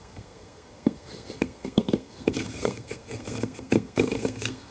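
Pencil scratching along the edge of bent plywood in short, uneven strokes while tracing its curve, with light knocks and rubbing from handling the wood.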